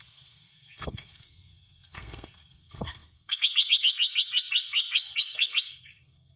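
Olive-winged bulbul calling: a few separate short harsh notes, then a fast, even run of about sixteen high notes at roughly seven a second, lasting a little over two seconds.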